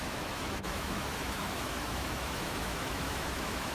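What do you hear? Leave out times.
Steady, even rushing hiss that holds level throughout.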